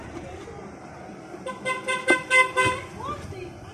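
A vehicle horn honks in four or five quick toots about halfway through, over a background of street noise.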